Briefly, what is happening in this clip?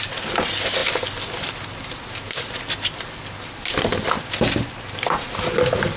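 Thick fresh callaloo stems snapped and the leafy bunch rustled by hand.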